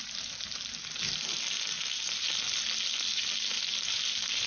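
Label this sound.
frying pan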